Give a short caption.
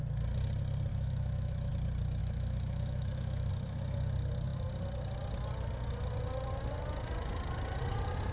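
Small antique tractor's engine running close to the microphone as the tractor is driven.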